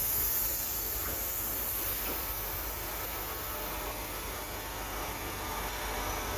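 Two coupled Alstom Régiolis regional multiple units rolling out past the platform on departure: a steady running noise with a hiss over a low rumble, slightly louder in the first second.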